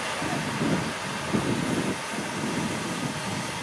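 Historic railway passenger coaches of a steam train rolling slowly past over the tracks, wheels rumbling with irregular knocks as they cross the rails.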